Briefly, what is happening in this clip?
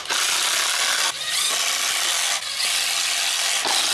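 Cordless power driver driving pocket-hole screws into 2x4 pine boards to join a frame.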